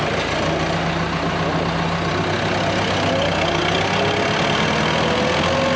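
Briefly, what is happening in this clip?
Landini tractor's diesel engine running steadily while driving, heard from the cab.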